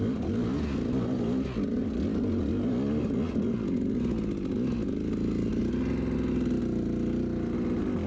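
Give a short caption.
Off-road motorcycle engine running under load on a rough trail, its pitch rising and falling continually with the throttle.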